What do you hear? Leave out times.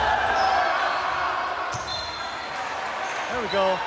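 Volleyball rallies echoing in a large gymnasium: the ball being struck and bouncing, short squeaks of sneakers on the hardwood floor, and players and spectators shouting and cheering.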